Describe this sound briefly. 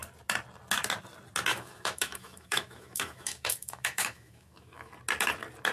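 Glass marbles rolling and clattering down the plastic spiral bowls of a marble run toy, a rapid stream of clicks and rattles. It comes in bursts.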